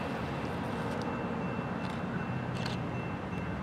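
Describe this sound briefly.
Motor traffic.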